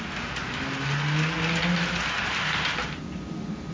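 HO scale model freight train rolling past on sectional track: a steady rolling noise from the wheels, with a few clicks, that swells and then drops off about three seconds in as the cars go by.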